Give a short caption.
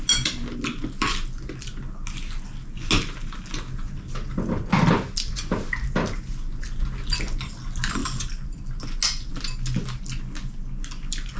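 Dishes, pots and cutlery clinking and knocking in irregular sharp clinks, over a low steady hum.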